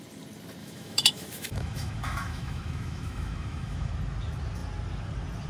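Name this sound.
chopping block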